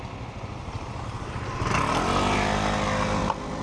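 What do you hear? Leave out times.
Motor scooter engines idling close by.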